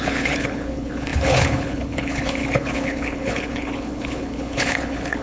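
Plastic hydroponic insert being pressed down hard into a 5-gallon bucket of pebbly growing medium: brief crunching scrapes about one and a half seconds in and again near the end, with a small click between, over a steady low hum.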